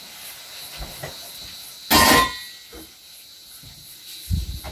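A single loud clatter of cookware about two seconds in, with a brief ring, then a dull thump near the end.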